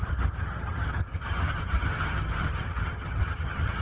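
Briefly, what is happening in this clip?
Wind rushing over a helmet camera's microphone as a downhill mountain bike rolls fast down a dirt track, with tyre noise on loose dirt and occasional knocks over bumps.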